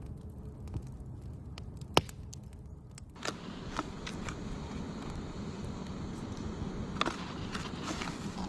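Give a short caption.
Campfire crackling, with scattered sharp pops over a steady hiss.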